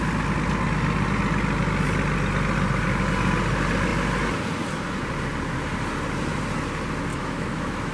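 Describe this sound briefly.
Surf washing onto the beach with the low rumble of a beach-launch tractor's diesel engine running.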